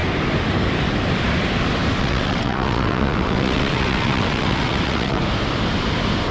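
Steady rush of white water pouring over river falls, a loud, even noise with no rhythm.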